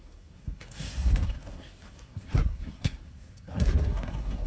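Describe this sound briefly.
Irregular knocks, thumps and scrapes from a phone camera being carried and handled on the move.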